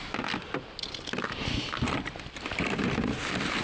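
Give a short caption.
Rummaging through a plastic tackle box.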